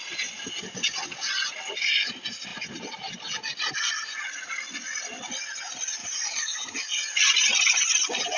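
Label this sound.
pressure washer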